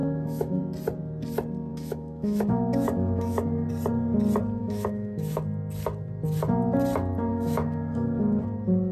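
Kitchen knife dicing an onion on a wooden cutting board: a steady run of crisp chops, about two a second, each blade stroke cutting through onion and knocking on the wood.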